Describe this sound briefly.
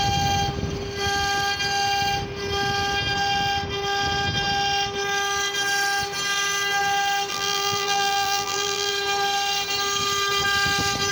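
CNC wood router spindle running with a steady high-pitched whine while the bit carves a relief pattern into wood, with rough cutting noise underneath.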